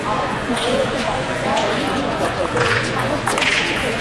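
Table tennis ball being served and rallied, sharp clicks of the ball off the paddles and the table over a background of chatting voices.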